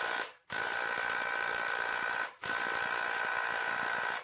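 Snap-on 3/8-inch 18-volt cordless impact wrench hammering on a nut in four trigger pulls with short pauses between, a steady whine under the rapid blows.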